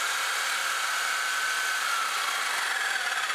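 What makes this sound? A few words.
reciprocating saw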